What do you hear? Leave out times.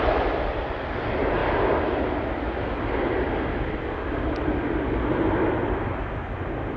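Airbus A321neo jet engines at takeoff power during the takeoff roll and climb-out.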